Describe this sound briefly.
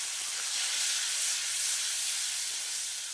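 Water poured into hot oil and ground spices in a metal kadai sizzles and hisses loudly as the masala cooks down.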